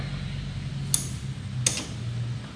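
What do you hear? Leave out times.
Small ratchet wrench clicking as it turns the speed bleeder valve on a rear brake caliper, in a few scattered sharp clicks.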